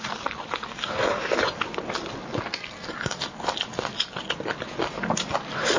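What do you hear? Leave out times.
Close-miked eating of steamed chicken: chewing with wet lip smacks and many sharp mouth clicks.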